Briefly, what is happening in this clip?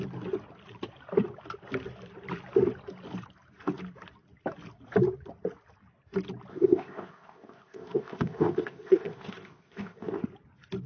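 Water slapping and knocking against the hull of a small outrigger boat on a choppy sea.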